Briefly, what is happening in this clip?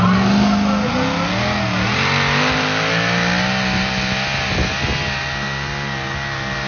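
Supercharged pulling truck's engine running at high revs under load as it drags the weight sled.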